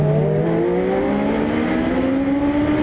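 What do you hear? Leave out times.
On-board sound of a Legend race car's Yamaha motorcycle engine at race pace over wind and road noise.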